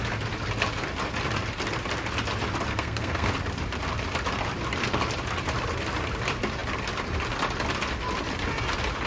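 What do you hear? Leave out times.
Steady rain, with many drops ticking on a hard surface, over a low steady rumble.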